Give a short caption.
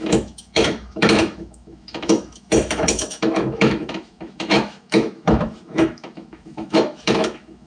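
Hands working plumbing fittings under a sink: clicks, taps and knocks as a water supply line's nut is threaded onto a brass shut-off valve and the faucet connection.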